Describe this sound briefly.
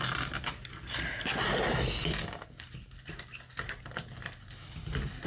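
Hands handling thin wires against the plastic frames of computer cooling fans: light rustling, small clicks and scrapes.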